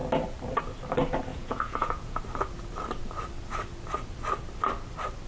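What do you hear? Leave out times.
Ezy Crush pill crusher, a plastic screw-down crusher, being unscrewed by hand: quiet, irregular small clicks and scrapes from its plastic threads.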